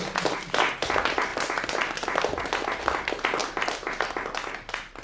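Small audience applauding with many overlapping hand claps, fading out near the end.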